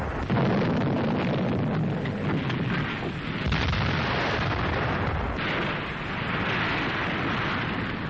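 Continuous rumble of explosions from heavy shelling, with no single blast standing out, shifting in character a few times.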